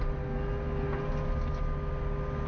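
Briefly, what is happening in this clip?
Hitachi ZAXIS 48U mini excavator's diesel engine and hydraulics running steadily under working load, heard from the operator's seat as the arm and bucket dig. A deep engine drone carries a steady hum, with occasional light knocks.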